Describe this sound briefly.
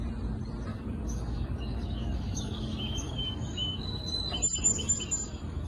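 A songbird singing.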